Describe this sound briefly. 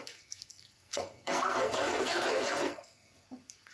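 A ladle stirring thick dal makhani in a metal kadhai: wet, squelching stir strokes that come in a few irregular bursts, with light clinks of the ladle against the pan between them.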